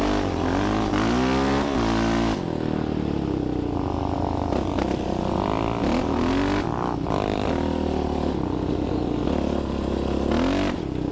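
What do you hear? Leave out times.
Single-cylinder four-stroke sport quad engine under hard throttle, its pitch climbing through the gears and falling off again and again, with stretches of steadier running.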